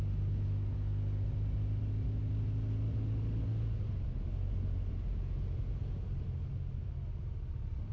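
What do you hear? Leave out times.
A 2011 BMW R1200GS Adventure's boxer-twin engine running steadily at road speed.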